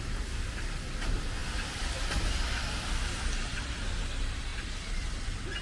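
City street traffic on a wet road: a vehicle's tyres hiss past, swelling and easing off through the middle, over a steady low rumble.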